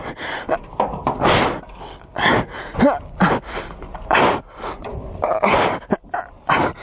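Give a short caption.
A person breathing hard and grunting in irregular gasps while climbing, close to the microphone, with knocks and scrapes of hands on a steel shipping container.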